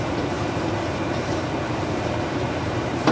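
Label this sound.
background hum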